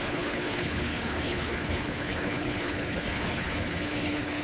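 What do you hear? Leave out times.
Large aqueous parts washer running a wash cycle, its wash pumps at about 185 psi driving the spray manifold inside the closed cabinet: a steady rushing hiss of water spray with a constant machine hum underneath.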